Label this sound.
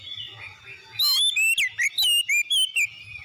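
magpie-robin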